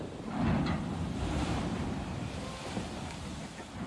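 Strong storm wind buffeting the microphone, with surf and blowing rain, swelling to a gust about half a second in.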